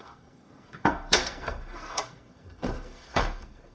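Objects, among them a hard plastic case, being picked up and moved about on a table: a handful of short knocks and clatters, the loudest a little over a second in.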